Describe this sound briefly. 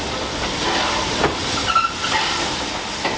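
Steam locomotive hissing steadily.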